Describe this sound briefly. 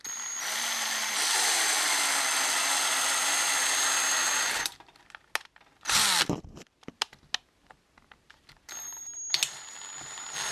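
DeWalt cordless drill boring into a power bank's plastic case.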